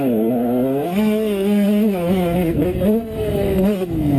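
Motocross bike's engine heard from the rider's helmet camera, revving up and down as the throttle is worked: it rises at the start, holds fairly steady for about a second, dips and climbs again, then falls away near the end.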